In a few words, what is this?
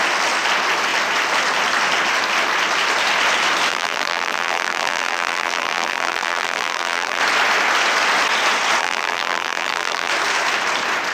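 audience applause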